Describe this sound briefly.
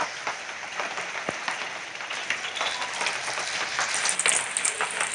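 Stuffed pappadam rolls deep-frying in hot coconut oil in a steel pan: a steady crackling sizzle with many small pops.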